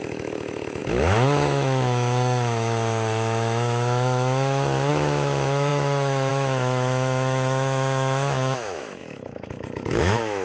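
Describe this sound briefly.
A 5.7-horsepower two-stroke chainsaw, mounted in a guide-rail mill, rips the last cut along a log.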